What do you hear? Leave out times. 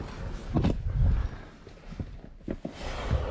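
Scuffs and knocks of a climber moving up a sandstone crack.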